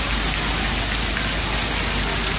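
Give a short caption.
Water from a small drinking spout pouring and splashing into a stone basin, a steady trickle.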